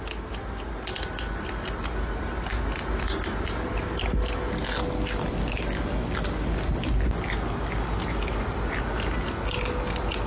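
A ring-tailed lemur and small dogs chewing crunchy food close up: irregular crisp crunches and clicks, a few louder than the rest.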